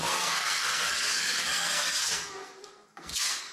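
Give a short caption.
Joint compound being spread on a wall.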